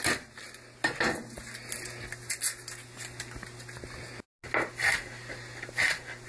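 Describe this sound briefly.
Chef's knife knocking on a plastic cutting board as garlic cloves are peeled and minced.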